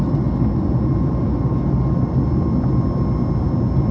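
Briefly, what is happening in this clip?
Steady cabin noise of a Boeing 737 MAX 8 climbing after takeoff, heard from a window seat by the wing.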